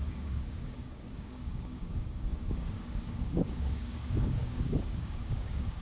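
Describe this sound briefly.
Wind buffeting the microphone of a GoPro on a bicycle ridden slowly along an asphalt road: a low, gusty rumble that swells and eases irregularly.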